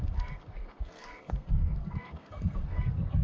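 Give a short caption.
Outdoor ambience of low, irregular rumbling.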